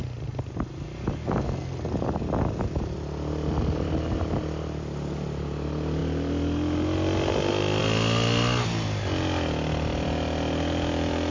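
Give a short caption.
Motorcycle engine under way, revving up through the gears.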